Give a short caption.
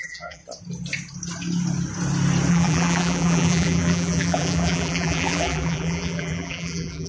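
Hot oil sizzling in a wok.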